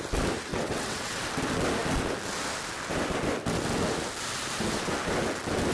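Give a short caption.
Crackling firework cake firing crackling stars overhead.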